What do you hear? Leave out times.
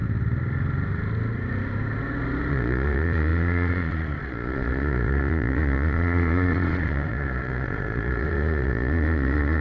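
Motorcycle engine heard from the rider's position as it pulls away from a stop and runs along a road, its pitch climbing through each gear and dropping back at the shifts, over a steady rush of wind.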